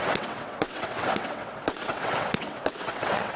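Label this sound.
firework battery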